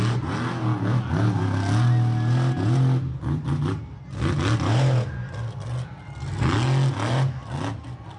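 Monster truck engine revving hard in repeated surges, rising and falling and easing off briefly a few times.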